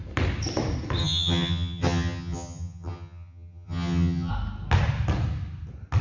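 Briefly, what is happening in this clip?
Basketballs dribbled fast and hard on a gym floor, a dense run of bounces with short high squeaks among them.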